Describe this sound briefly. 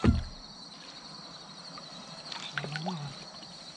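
Steady high-pitched insect chirring.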